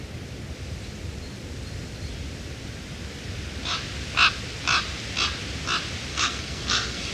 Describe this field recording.
Recorded in a sheltered spot amongst the trees on a very windy day. Equipment used; Fostex FR-2LE Field Memory Recorder using a Audio Technica AT815ST and Rycote Softie